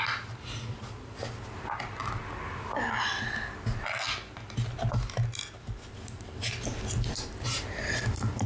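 Fingernails picking and scratching at the sealed foil lid of a plastic dessert cup: a run of small clicks, ticks and crinkles as the lid resists being peeled open.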